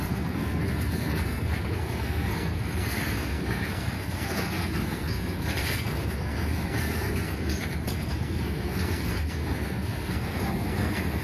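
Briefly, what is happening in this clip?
Loaded coal goods wagons rolling past on the track: a steady heavy rumble of steel wheels on rails, with the clatter of wheels over rail joints.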